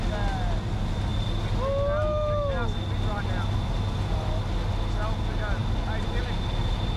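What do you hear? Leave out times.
A skydiving plane's engine and propeller droning steadily inside the cabin, a low even hum.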